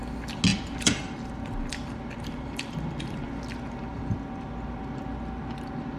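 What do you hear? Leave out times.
Close-up eating sounds: chewing and biting into fried chicken wings, with scattered small mouth smacks and clicks over a faint steady hum.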